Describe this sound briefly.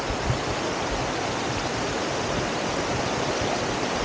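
Shallow creek water rushing over rocks: a steady, even wash, with a few brief low thumps.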